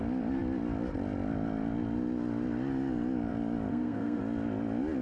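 KTM enduro motorcycle engine pulling up a steep, dry trail in second gear at low, even throttle, its pitch wavering slightly as the rider feeds the throttle. The revs rise briefly about five seconds in. Second gear and smooth, constant throttle are chosen for traction on dry ground without wheelspin.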